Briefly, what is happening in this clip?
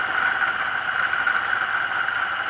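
Dirt-track sprint car engine heard from a camera mounted in the car's cockpit, running at a steady pitch.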